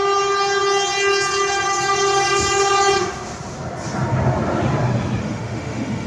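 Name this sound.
locomotive horn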